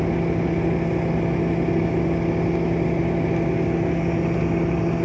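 A vehicle engine running steadily: a constant hum over even road-and-engine noise that holds level throughout.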